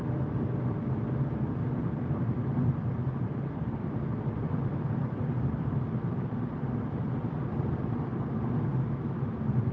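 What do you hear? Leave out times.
Steady road and engine noise of a car cruising on a motorway, heard from inside the cabin.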